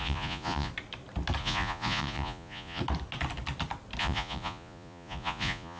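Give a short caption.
Typing on a computer keyboard: runs of keystrokes with a couple of short pauses.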